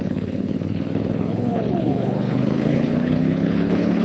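Yamaha Tracer 7's parallel-twin engine under acceleration, its note rising steadily in pitch as the bike gathers speed, with wind rush over the helmet microphone.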